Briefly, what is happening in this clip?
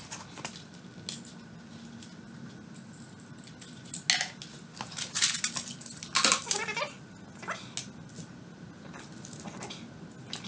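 Handling noises.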